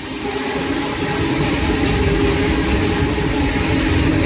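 Freight train of covered hopper cars rolling past at close range: a steady rumble of wheels on rail with a low steady drone over it.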